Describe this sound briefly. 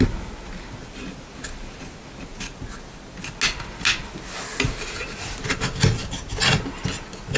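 Folding laptop stand being handled, its hinged arms folded and pressed, giving a series of sharp clicks and light knocks.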